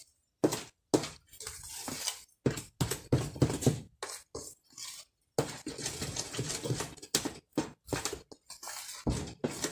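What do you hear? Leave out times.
Cake batter of flour, milk and eggs being stirred by hand in a plastic mixing bowl, in irregular strokes that stop and start.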